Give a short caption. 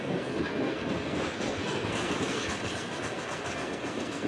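Freight cars of a long, heavy manifest train (tank cars, covered hoppers and boxcars) rolling past close by. The wheels keep up a steady rumble with a running clickety-clack.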